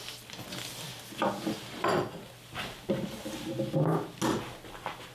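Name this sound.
tool handling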